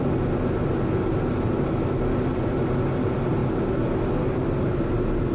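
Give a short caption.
Piper Meridian M500's Pratt & Whitney PT6A turboprop running at low power on the ground, propeller turning: a steady, even drone with a few held tones.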